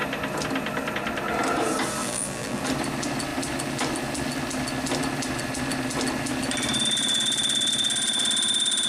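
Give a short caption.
Small metal lathe running with a steady whine from its drive while a drill chuck centre-drills a spinning zinc-aluminium flywheel casting.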